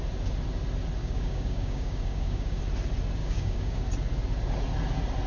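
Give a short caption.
A few clicks from dashboard buttons.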